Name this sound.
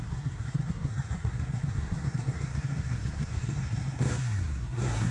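motorcycle engine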